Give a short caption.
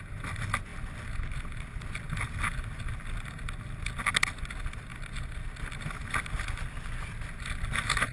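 A car driving, heard through a microphone on its hood: a steady low road-and-wind rumble with frequent irregular knocks and crackles.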